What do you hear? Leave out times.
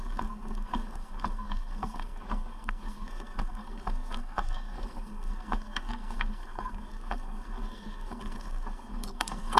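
Footsteps crunching on a stony forest trail over a steady rushing noise on a body-worn camera's microphone, with irregular clicks and scrapes of stones underfoot.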